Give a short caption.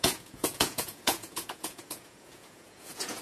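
A machete chopping and trimming a green bamboo pole: sharp knocks and clicks in irregular clusters.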